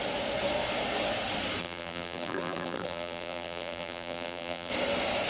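Bathroom tap running steadily into a sink, briefly louder about two seconds in.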